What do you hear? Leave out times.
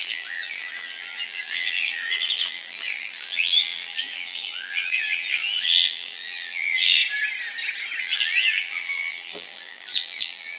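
Dense chorus of many songbirds singing and chirping at once, with overlapping quick high notes and trills that never pause.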